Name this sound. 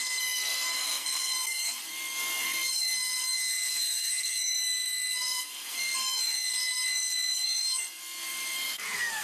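router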